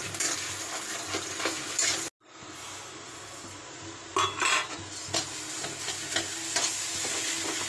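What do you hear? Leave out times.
Flat metal spatula scraping and knocking against a steel kadai while mashed potatoes are stirred and fried, over a soft sizzle, with sharp clinks of the spatula on the pan.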